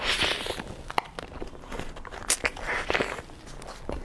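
Close-miked chewing of a soft taro-paste pastry: irregular moist mouth sounds with scattered sharp clicks.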